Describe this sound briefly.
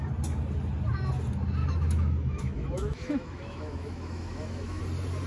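A steady low hum, the kind a running vehicle engine makes, with faint brief snatches of voices over it.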